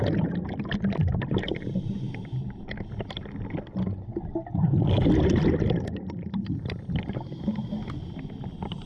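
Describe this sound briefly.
A scuba diver breathing underwater through a regulator.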